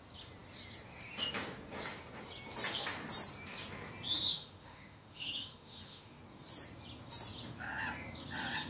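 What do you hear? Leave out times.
Blue-streaked lory (Eos reticulata) calling.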